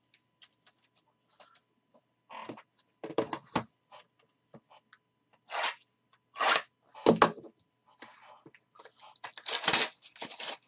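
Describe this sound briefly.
Trading cards and their plastic holders being handled on a table: clicks and taps, with foil card-pack wrappers crinkling and tearing open in irregular bursts.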